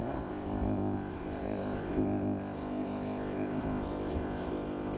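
Kawasaki Z125 Pro's 125 cc single-cylinder four-stroke engine running under way, its pitch rising and dipping gently a few times with the throttle.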